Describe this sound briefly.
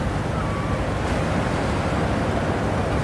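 Steady wash of wind and water over a low, even hum from the purse seiner's engine.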